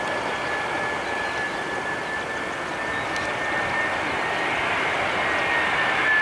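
Airbus A319's CFM56 turbofan engines on final approach: a steady high whine over a rushing hiss, slowly growing louder as the airliner nears.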